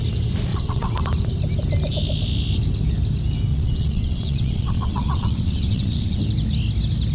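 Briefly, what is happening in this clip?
Two least bitterns counter-calling.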